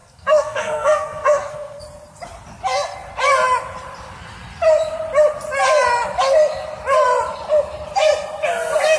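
Several dogs barking over and over in short, quick barks that overlap one another, with brief lulls at the start and about two and a half seconds in.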